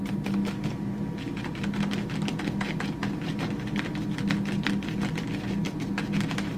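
A paintbrush dabbing watercolour onto paper in quick, irregular taps, several a second, over a steady low hum.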